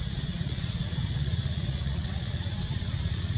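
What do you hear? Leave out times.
Steady low drone of an idling engine, running evenly without change.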